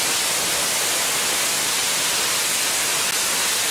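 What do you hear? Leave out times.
F/A-18 Super Hornet's twin GE F414 jet engines running up on the catapult.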